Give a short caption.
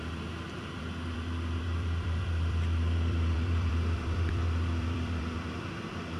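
Propeller seaplane in flight, heard from inside the cabin: a loud, steady low engine and propeller drone.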